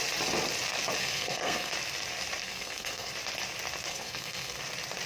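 Tempering frying in hot oil in a stainless steel kadai: curry leaves, green chillies and dals sizzling with a steady hiss and many sharp pops and crackles. A wooden spoon stirs the tempering at the start.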